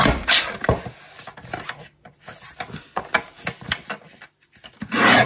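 Vaessen Creative slide paper trimmer cutting cardstock: the blade carriage drawn along the rail with a short scraping swish at the start and again about five seconds in, each ending in a sharp click. Light clicks and paper shuffling in between as the card is repositioned.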